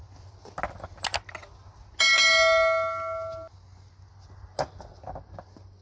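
A few sharp knocks, then a single clang of struck metal that rings with several tones for about a second and a half before cutting off, followed by another knock.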